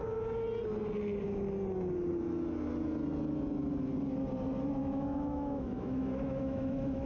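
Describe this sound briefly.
Racing motorcycle engine running hard at high revs, its pitch rising and falling smoothly as the bike accelerates and slows, with a few sudden small drops in pitch.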